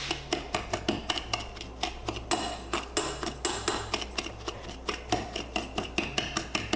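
Metal pastry blender striking the bottom and sides of a glass mixing bowl again and again, several sharp clinks a second, as cold butter is cut into a flour, brown sugar and cinnamon streusel.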